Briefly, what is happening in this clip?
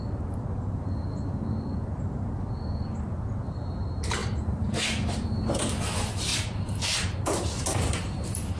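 Scattered sharp clicks and knocks of parts being handled while a motorcycle's rear trunk is being taken off: two single clicks early.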